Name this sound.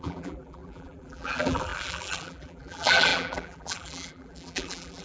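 wooden cabinet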